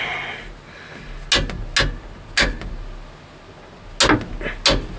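Steel open-end wrench clinking against a JIC hydraulic fitting as it is taken off and put back on for each short turn, about five sharp metallic clicks. The fitting is being tightened down onto a Flaretite seal to stop a leak at the hydrostatic pump line.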